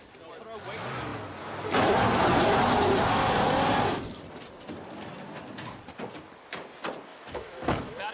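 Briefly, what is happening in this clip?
A van's engine running with its wheel spinning in mud, the vehicle stuck.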